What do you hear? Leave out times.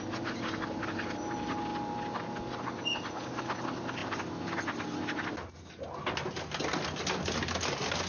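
Twin-shaft industrial shredder grinding and crunching material between its hooked cutter blades: a loud, dense grinding noise full of cracks and snaps.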